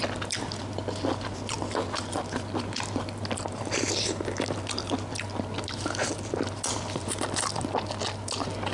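Close-miked eating of a braised duck head: sharp, irregular crunches and bites as bone and cartilage are bitten, with wet chewing between them. The loudest snap comes about six and a half seconds in.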